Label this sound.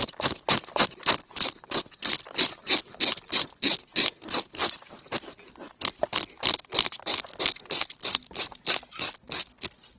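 fish scaler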